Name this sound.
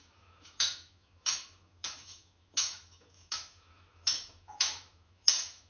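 angle grinder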